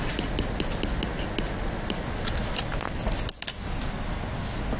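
A tablet PC stylus tapping and scratching on the screen during handwriting: a string of small, irregular clicks, a few a second.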